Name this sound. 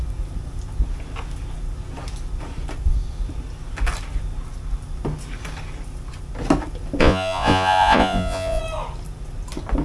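rooster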